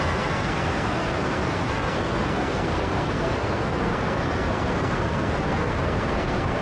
waves of Nida, strong surf
waves of Nida sea and water sounds